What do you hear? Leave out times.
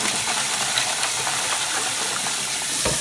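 Kitchen tap running in a steady stream into a stainless steel sink and over crayfish being rinsed in a pot, with a few short knocks along the way.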